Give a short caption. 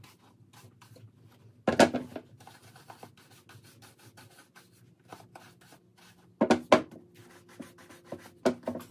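Horsehair brush buffing a freshly conditioned leather boot to even out the cream and raise a shine: soft rubbing broken by irregular bursts of quick brush strokes, a few sharp strokes louder than the rest.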